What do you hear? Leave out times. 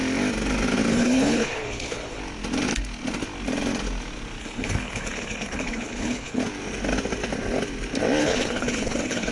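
Off-road dirt bike engine running on a woods trail, its pitch rising and falling as the throttle opens and closes.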